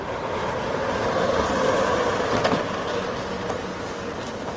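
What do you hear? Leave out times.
Two streamlined recumbent racing cycles going by at speed.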